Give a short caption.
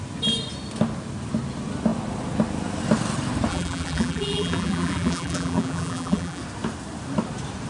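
Steady low hum of street traffic and motorbikes.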